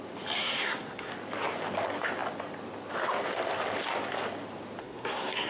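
Rustling and scraping as a first aid kit's fabric pouch and its attached packaging card are handled and turned over, in a few short bursts.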